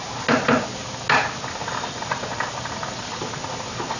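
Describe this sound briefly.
A long-handled spoon knocking against a pot of boiling pasta while stirring.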